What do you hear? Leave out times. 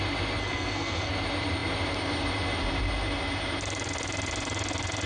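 Steady low mechanical rumble and hum, which the engineer puts down to a washing machine running; it covers the boiler's ignition spark.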